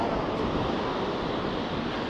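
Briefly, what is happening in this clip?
Strong wind buffeting the microphone over ocean surf washing on the rocks: a steady, loud rush of noise.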